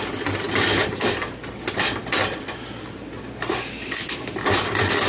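Deep fryer basket and bowl knocking and clattering against each other as they are handled, a run of irregular sharp clicks and knocks.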